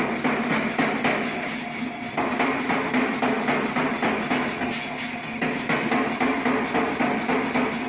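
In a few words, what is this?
power hammer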